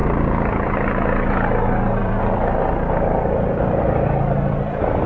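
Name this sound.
drone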